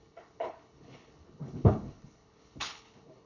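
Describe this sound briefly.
About six short, sharp clicks at irregular intervals.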